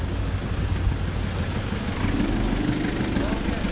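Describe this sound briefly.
Box truck engine running close by with a steady low rumble, the truck moving slowly through street traffic, with people's voices around it.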